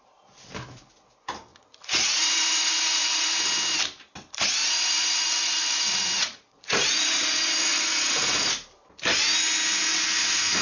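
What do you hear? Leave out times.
Cordless drill-driver backing screws out of a wooden baby crib to take it apart.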